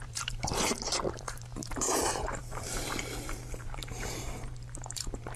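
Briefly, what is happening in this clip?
Close-miked eating of a braised beef hoof: irregular biting and chewing of sticky skin and tendon.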